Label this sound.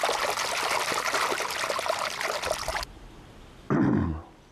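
water splashing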